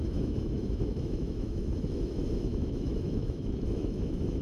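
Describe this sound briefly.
Steady rush of wind buffeting a camera mounted on a car's bonnet at highway speed.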